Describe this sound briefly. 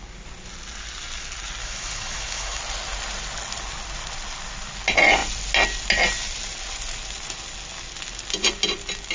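Pancake batter sizzling in a nonstick frying pan, with a slotted metal spatula scraping and clicking against the pan as the pancake is pried up and turned.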